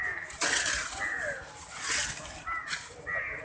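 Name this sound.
elephant feeding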